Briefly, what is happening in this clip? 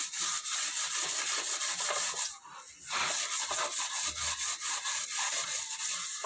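Steel-wool scrubber scouring a greasy metal gas-burner tray with fast back-and-forth strokes, a steady metallic scraping that scrubs off baked-on grease.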